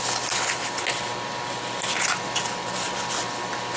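Cardstock pieces handled and pressed together by hand: a few faint clicks and rustles of paper, otherwise near silence.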